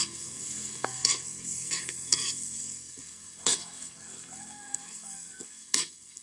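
Metal ladle scraping and knocking against a steel wok as bamboo shoots and holy basil are stir-fried, over a steady frying sizzle. There are about six sharp scrapes at irregular intervals.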